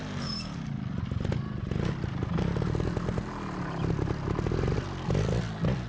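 Trials motorcycle's single-cylinder engine revving for a wheelie, its pitch rising and falling, then blipped in several short bursts near the end.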